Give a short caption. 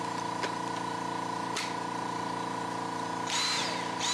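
Compressed air hissing in long blasts from an air-compressor blow gun, blowing accumulated dust out of a Dyson cordless vacuum's cyclone and filter parts.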